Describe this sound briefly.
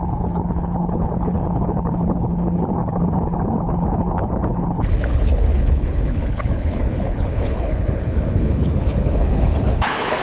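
Small inflatable boat's engine running steadily under way on the water, with heavy wind rumble on the microphone.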